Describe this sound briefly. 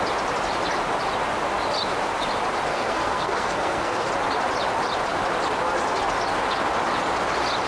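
Steady hum of outdoor city ambience.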